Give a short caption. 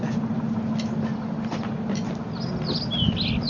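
A group of people whooping and shrieking in short high-pitched bursts.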